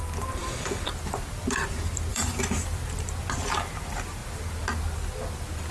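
Metal spoon stirring oily green chilli pickle in a bowl: scattered light clicks and taps of the spoon against the bowl, the sharpest about two seconds in.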